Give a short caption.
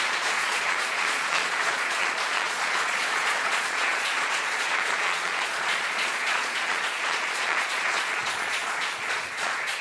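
Audience applauding.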